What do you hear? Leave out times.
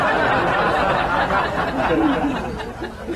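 A crowd laughing.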